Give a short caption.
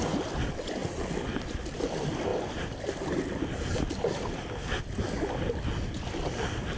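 Kayak paddles dipping and splashing in river water in irregular strokes, over steady wind rumble on the microphone.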